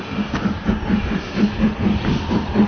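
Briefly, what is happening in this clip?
Steam locomotive working a train toward the listener.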